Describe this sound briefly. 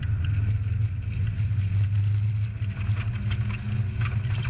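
Suzuki Samurai's engine running under way, a steady low drone that shifts slightly in pitch with speed, mixed with road noise. It is heard muffled through a GoPro's sealed case on the bonnet, with scattered clicks.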